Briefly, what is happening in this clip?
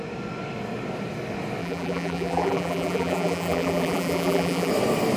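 A Meitetsu 2000 series μSKY electric train passing at speed.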